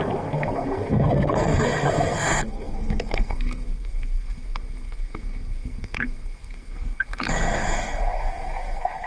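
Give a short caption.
A scuba diver's regulator heard underwater.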